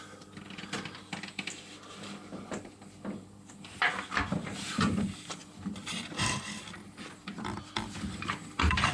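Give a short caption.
Irregular clicks, knocks and short clatters of hand work on an engine: spark plug leads and a distributor cap being handled and fitted on a V8 that is not running.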